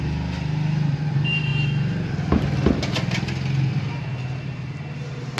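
Motorcycle engine running steadily with a low hum, with two short cracks near the middle. Just before the end, a ground fountain firecracker (anar) ignites and starts hissing as it sprays sparks.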